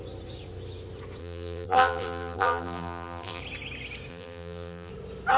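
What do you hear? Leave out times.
A dog barking in the distance.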